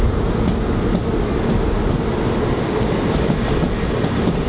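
N700-series Shinkansen bullet train pulling out of the station: a steady, loud rumble of the train running on the rails, with a few faint clicks.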